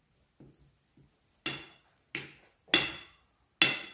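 Metal spoon clinking against a ceramic plate while pressing sticky honey-coated struffoli into a ring: a few faint taps, then four sharp ringing clinks in the second half, the last two the loudest.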